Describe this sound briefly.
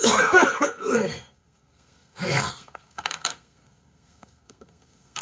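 A man coughing and clearing his throat in several bouts, his airway sore after choking on extremely spicy kimchi.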